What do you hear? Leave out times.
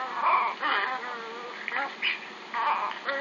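Newborn Chihuahua puppy crying, a string of short pitched cries one after another, played back from a video on a tablet.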